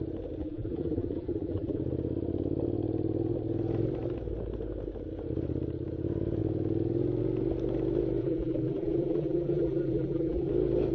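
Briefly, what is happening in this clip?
Honda NC700 motorcycle's parallel-twin engine running on a dirt track, its pitch rising and falling with the throttle, with a few knocks and clatter from the rough ground.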